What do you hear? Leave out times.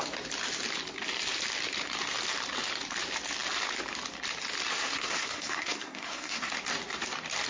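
Clear plastic accessory bags crinkling and rustling as the drive's cable and power adapter are handled and unwrapped. The crinkling comes in long bursts with a couple of brief pauses, plus a few sharp clicks.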